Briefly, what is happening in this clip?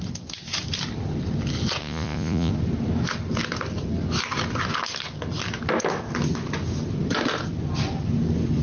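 A soap bar's paper-card wrapper being handled and torn open by hand: a run of irregular crackles and sharp paper snaps.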